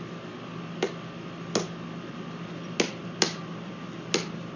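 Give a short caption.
Plastic wiffle ball being hit straight up off a paddle again and again.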